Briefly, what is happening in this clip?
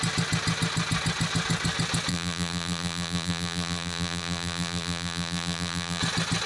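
1947 Wolseley WD single-cylinder air-cooled stationary engine running at idle, with an even, steady beat of firing strokes.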